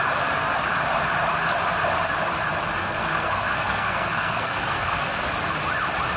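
Fire appliance siren wailing up and down, weaker in the middle and stronger again near the end, over the steady hiss of heavy rain.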